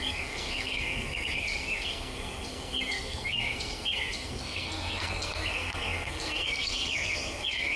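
Songbirds singing in a chorus of short, quick chirping notes, with one sharp click about five and a half seconds in.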